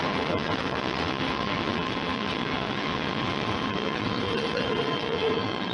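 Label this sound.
train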